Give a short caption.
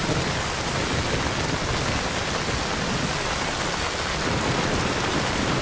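Heavy rain falling steadily on pavement and streets, a dense, even hiss.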